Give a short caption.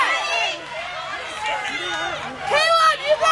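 Spectator crowd cheering loudly.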